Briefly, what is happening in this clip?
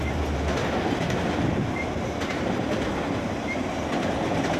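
Enclosed autorack freight cars rolling past close by: a steady, unbroken noise of steel wheels running on the rails, with faint scattered clicks.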